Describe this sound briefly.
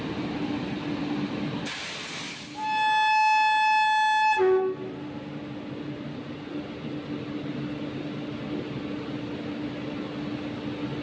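WAG-9HC electric locomotive drawing an express passenger train slowly along a station platform, with a steady hum and rolling rail noise.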